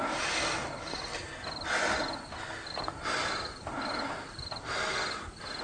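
A man breathing heavily, slow audible breaths about every second and a half, over crickets chirping steadily.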